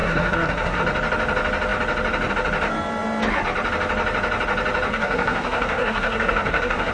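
Starter motor of a stationary race car cranking the engine: a steady electric whine with fast, even pulsing, the engine not catching. The whine drops out briefly a bit past two and a half seconds in, then resumes.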